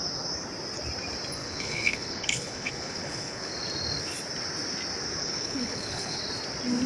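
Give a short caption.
Insects calling in a steady high-pitched chorus.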